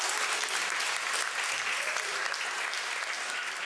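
Audience applauding with many hands, the clapping slowly growing quieter toward the end.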